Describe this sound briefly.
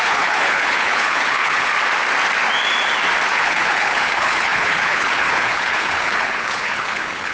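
Audience applauding.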